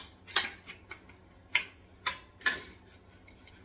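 A handful of sharp, unevenly spaced clicks and taps as the metal poles and plastic connectors of a shelving greenhouse frame are handled and fitted together, the loudest about half a second in.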